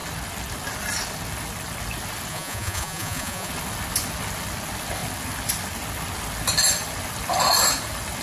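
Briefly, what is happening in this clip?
Stir-fried pork and greens simmering in their sauce in a wok: a steady, soft bubbling hiss. A few short sharp clicks cut through it.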